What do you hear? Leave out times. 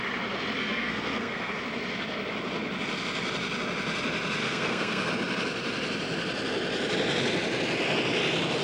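Steam locomotive running with a train.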